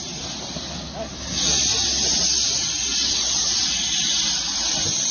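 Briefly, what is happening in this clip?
A small narrow-gauge steam locomotive hissing steam steadily.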